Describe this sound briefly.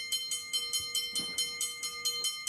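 Railroad crossing signal bell ringing continuously in rapid, even strokes, with its bright metallic tones hanging between strikes.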